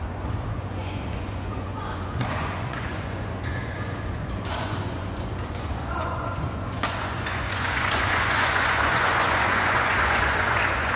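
Badminton rackets striking the shuttlecock in a rally: sharp cracks spread a second or two apart, over a steady hum of the hall and some voices. For the last few seconds a broad rushing noise swells up and is louder than the strokes.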